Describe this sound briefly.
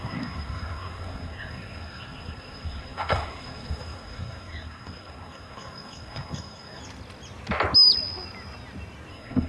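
Male musk duck's display.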